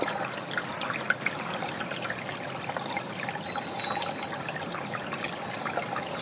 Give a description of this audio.
Sound of small stream with woodland birds. Sony PCM-D50